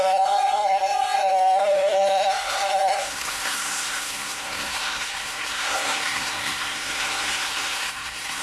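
Lionel 6466WX whistle tender's electric whistle blowing one long two-tone blast for about three and a half seconds, dipping in pitch as it cuts off. Then the 1947 Lionel 675 steam locomotive and its train keep running along the track with a steady rolling noise, and there is a faint short whistle toot about five and a half seconds in.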